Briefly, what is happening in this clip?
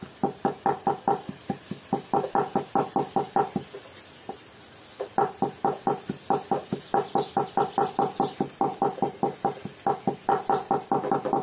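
Large knife chopping a pile of fresh herbs finely on a wooden cutting board.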